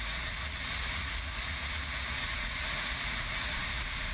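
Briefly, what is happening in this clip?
Single-engine seaplane's propeller engine running through a water landing, under a loud rush of wind and water on an outside-mounted microphone.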